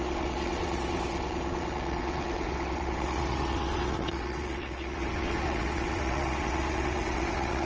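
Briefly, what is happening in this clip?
A crane's engine running steadily, giving a constant hum with a low rumble beneath it while it holds a man-basket aloft.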